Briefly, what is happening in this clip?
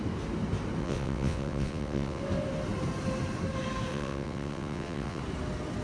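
Freight train of covered bogie hopper wagons rolling past: a steady rumble of wheels on rail.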